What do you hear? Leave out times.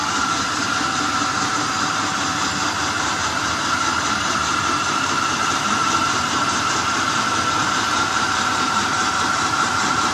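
Manual vertical milling machine running an end mill through a steel motorcycle springer fork tree: a steady machine run with a continuous high whine over the spindle noise.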